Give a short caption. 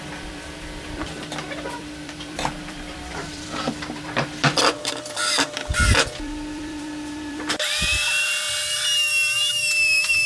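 Scattered knocks and taps of wood being handled.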